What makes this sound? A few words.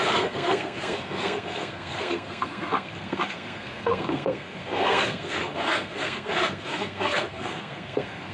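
hand tool on wood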